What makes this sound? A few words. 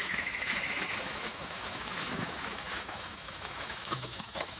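insects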